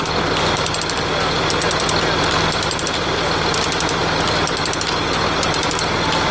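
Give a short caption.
Overhead cable-stringing machinery running with a steady hum.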